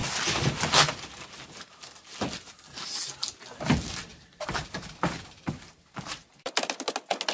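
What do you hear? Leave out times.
Irregular knocks and thumps from a fiberglass boat deck being set down onto resin-coated plywood and weighted with concrete pavers.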